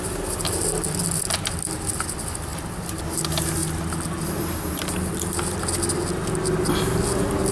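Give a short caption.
Scattered light metallic clicks and taps of a 10 mm socket wrench and loose bolts as the radiator-cover bolts of a motorcycle are undone.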